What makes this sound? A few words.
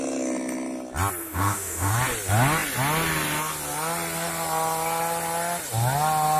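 chainsaw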